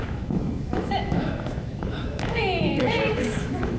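Dance shoes stepping, kicking and landing on a hardwood floor in a large hall, giving several sharp taps and thuds. A voice joins in during the second half.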